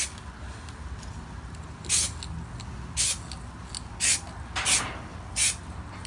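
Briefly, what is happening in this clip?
Aerosol spray can of primer hissing in short bursts, about eight quick passes, as primer is sprayed over a small sanded repair on a car body panel.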